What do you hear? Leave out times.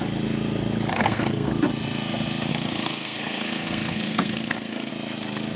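Small gasoline engine of a hydraulic rescue-tool power unit running steadily, with a few sharp metal clanks.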